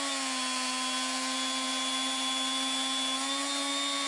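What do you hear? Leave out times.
VEVOR magnetic drill's motor running as it drills a 13/64-inch hole into the cast iron of a Bridgeport mill. Its steady hum dips briefly in pitch several times as the bit takes load.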